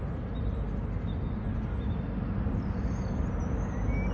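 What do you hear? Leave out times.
Urban road-traffic ambience.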